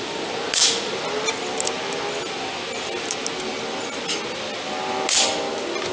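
AirForce Texan SS big-bore air rifle with TX2 valve firing light 125-grain bullets: two sharp reports with a short ring-out, about four and a half seconds apart.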